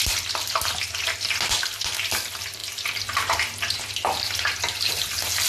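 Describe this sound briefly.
Whole green chillies deep-frying in hot oil in a kadai: a steady sizzle with many small pops and crackles.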